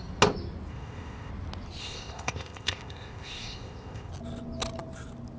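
Pocketknife blade shaving wood off the end of a hammer handle: short scraping strokes and small clicks, after one sharp knock about half a second in.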